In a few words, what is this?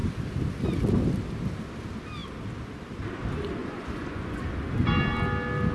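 church bell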